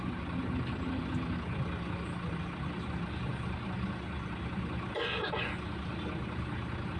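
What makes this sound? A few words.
bus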